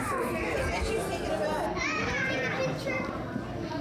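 Children's voices and general chatter, with a child's high voice rising and falling about two seconds in.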